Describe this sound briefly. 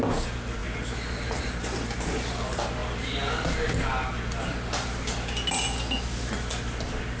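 Handling sounds: a few sharp knocks and clinks of hard objects being picked up and set down on a table.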